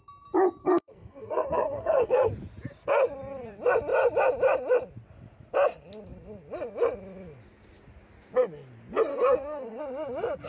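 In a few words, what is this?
dog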